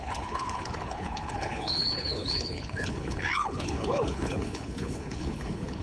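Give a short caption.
Outdoor crowd and city noise with scattered voices, over a steady low rumble.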